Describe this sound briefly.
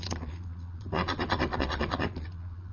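Scratch-off lottery ticket being scratched with a hand-held scratcher in three short bouts of rapid rasping strokes, the coating rubbing off the number panels.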